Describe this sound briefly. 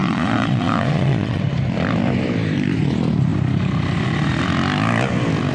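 Motocross dirt bike engines revving hard, their pitch rising and falling again and again as the riders accelerate and ease off around the track.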